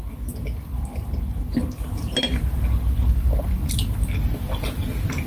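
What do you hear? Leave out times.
A person chewing a mouthful of chewy rice-paper tteokbokki rolls with the mouth closed, with a low steady mouth noise and scattered small wet clicks.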